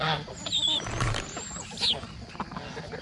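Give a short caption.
Young chickens and hens clucking and peeping while they peck at a slice of papaya, with a few sharp taps.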